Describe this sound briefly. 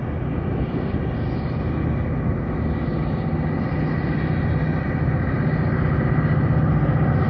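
Approaching freight train led by EMD diesel locomotives: a low engine rumble growing steadily louder.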